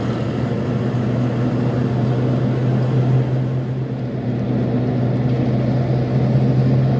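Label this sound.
car interior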